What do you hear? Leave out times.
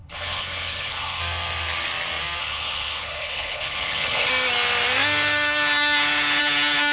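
DeWalt oscillating multi-tool with a sheetrock blade buzzing as it cuts through a piece of AirStone faux stone.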